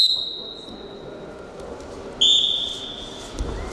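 Two sharp, high referee's whistle blasts starting the wrestling bout: one right at the start and one about two seconds later, each fading away over about a second in the hall's echo. A low thump near the end.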